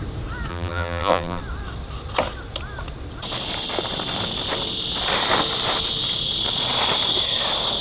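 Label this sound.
frying pan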